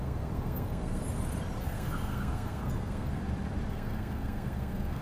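Steady low rumble of distant city traffic, an even background hum with no single event standing out.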